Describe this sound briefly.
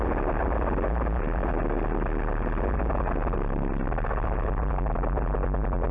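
Small Predator 7 hp single-cylinder engines of a minibike and a stand-up scooter running steadily at riding speed, with a rushing noise over them.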